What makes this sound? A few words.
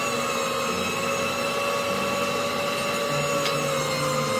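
meat grinder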